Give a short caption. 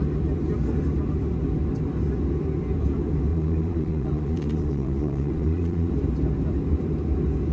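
Steady low rumble of an airliner's jet engines at low taxi power, heard inside the passenger cabin.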